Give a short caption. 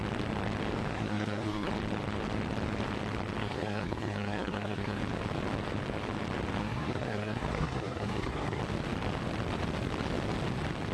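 Multirotor drone hovering, heard from on board: a steady propeller hum under wind rushing over the microphone.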